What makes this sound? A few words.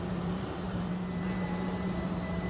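train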